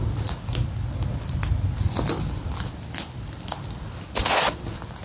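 Footsteps on a spruce forest floor, dry needles and twigs crackling softly underfoot, with one louder crunch about four seconds in.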